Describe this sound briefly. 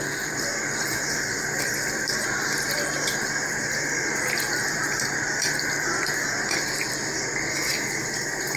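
Wet squishing of hands kneading raw boneless chicken pieces into a ginger, garlic, salt and chilli marinade in a glass bowl: a few small, scattered squelches over a steady low hiss.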